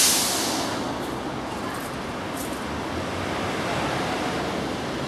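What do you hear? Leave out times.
Steady outdoor background noise, a low rumble under a hiss.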